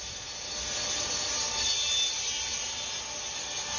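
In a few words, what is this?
table saw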